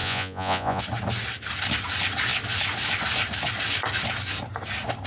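Stone pestle grinding roasted spices into powder in a stone mortar: a steady gritty scraping and rubbing, with one sharper knock of stone on stone about four seconds in.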